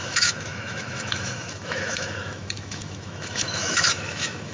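A handful of short, sharp scrapes and clicks, irregularly spaced, as a hand-held spatula works metal repair putty over a brass-mesh patch on a finned metal pipe.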